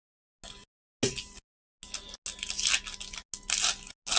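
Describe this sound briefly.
The shiny foil wrapper of a trading-card pack being torn open and crinkled by gloved hands, heard as a run of faint tearing and crinkling bursts.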